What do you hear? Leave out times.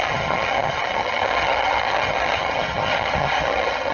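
Handheld plasma cutter cutting a steel sheet. After a couple of sharp clicks.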